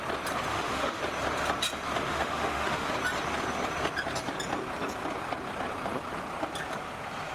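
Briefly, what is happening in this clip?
Engine of a small tracked loader with a dozer blade running steadily.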